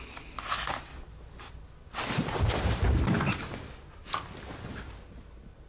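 Rustling of bedding and paper as someone shifts about on a bed, loudest in the middle, with a few light knocks and one sharp tap about two-thirds of the way through.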